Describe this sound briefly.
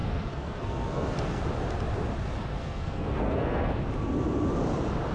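Wind rushing over the microphone of an action camera in flight under a paramotor wing, swelling and dipping in gusts.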